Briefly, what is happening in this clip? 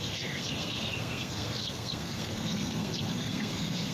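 Nestlings begging for food.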